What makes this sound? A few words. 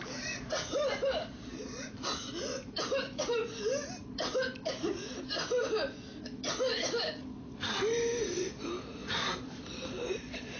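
coughing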